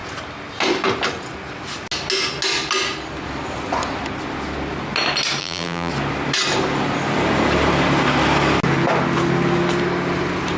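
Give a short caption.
Steel motorcycle parts and hand tools clinking and clanking in a series of separate knocks, one ringing briefly.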